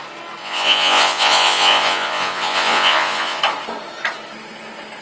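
Corrugated metal roof sheets and timber of a barn crunching and clattering as an excavator pulls the roof down, loudest in the middle and dying away with a couple of last cracks near the end. The excavator's engine runs steadily underneath.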